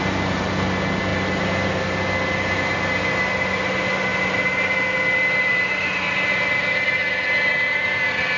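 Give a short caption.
Tractor engine and potato planter running steadily as they work a field.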